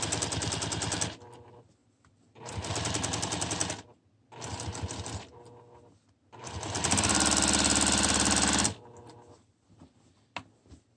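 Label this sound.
sewing machine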